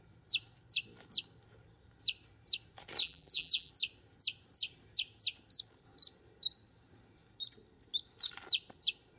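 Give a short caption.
A newly hatched chicken chick peeping loudly and rapidly while it is held.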